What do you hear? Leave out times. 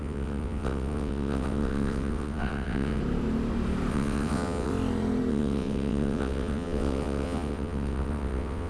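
Steady city road traffic: a continuous low rumble of vehicle engines and tyres.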